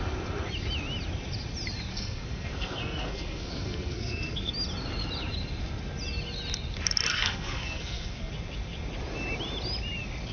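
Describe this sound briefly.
Small songbirds chirping and singing in short repeated phrases over a steady low background rumble.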